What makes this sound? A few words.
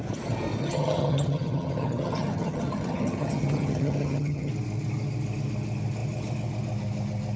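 car engine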